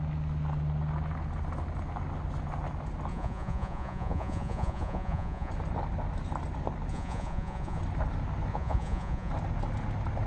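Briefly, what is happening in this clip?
Pickup truck engine idling.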